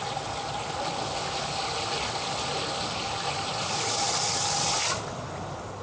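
A rice washing machine churns water and rice in its stainless steel tank: a steady rushing of water with a steady high tone under it. The sound swells, then cuts off suddenly about five seconds in, leaving quieter running water.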